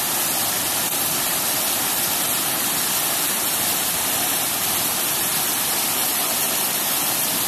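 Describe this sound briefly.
Creek water rushing over rocks and small cascades.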